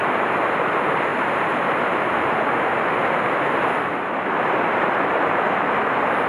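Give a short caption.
Mountain stream rushing over rocks and small cascades, a steady hiss of white water.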